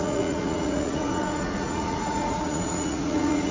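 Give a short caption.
CNC nesting router with four spindle heads and its dust extraction running in a woodworking shop.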